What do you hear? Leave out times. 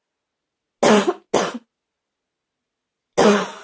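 A person's barky cough.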